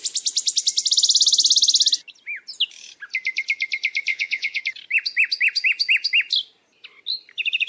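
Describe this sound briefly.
Songbirds calling.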